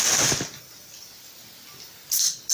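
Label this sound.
plastic bag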